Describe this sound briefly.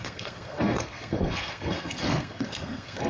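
Handling noise from the Nemo Diver Drill's plastic housing being turned and set against the table, with irregular small clicks and scrapes.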